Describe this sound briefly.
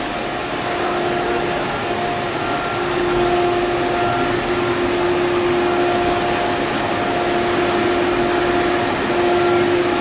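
Small electric inflation blower switched on.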